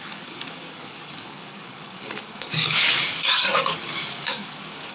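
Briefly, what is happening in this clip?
Metal spatula scraping and clicking against a kadai while onion and spice masala fries, with a steady sizzle underneath.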